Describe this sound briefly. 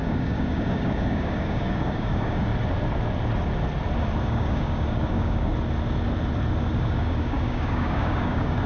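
Motorcycle riding at road speed: steady wind rush and rumble over the microphone with the engine running underneath.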